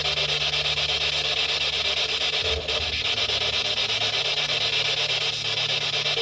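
Steady radio static hissing from a spirit box sweeping through stations, with a low steady hum underneath.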